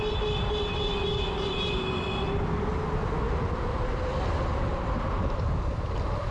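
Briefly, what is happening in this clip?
Electric motor whine rising and falling in pitch as the ride slows and speeds up, over steady wind and road rumble.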